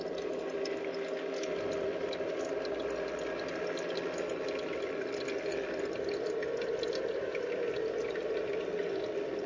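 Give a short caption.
Magic Chef tabletop ice maker running water into the tray under its freezing prongs.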